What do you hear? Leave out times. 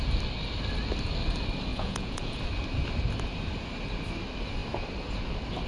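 Steady low rumble of outdoor city ambience, with a few faint clicks.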